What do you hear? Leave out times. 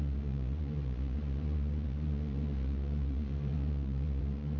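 A ferry's engine running with a steady low drone, under the rush of water churning past the hull.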